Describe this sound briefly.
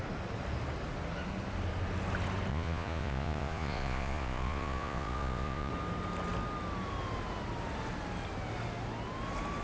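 Emergency-vehicle siren wailing: the pitch rises quickly, holds.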